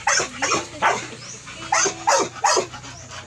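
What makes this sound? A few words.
dog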